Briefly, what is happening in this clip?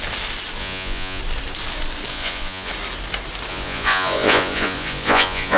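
Skewered lamb sizzling and crackling over hot charcoal, with a few sharp clinks as the metal skewers are turned.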